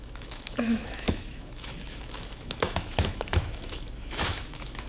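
A fondant cutter is pressed down through a block of soy wax, which cracks in several sharp clicks, with the plastic bag around the block crinkling.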